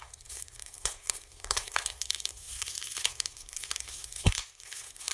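Clear plastic wrapping crinkling and tearing as hands pull it off a wrapped coin, a quick irregular run of crackles, with one dull thump about four and a half seconds in.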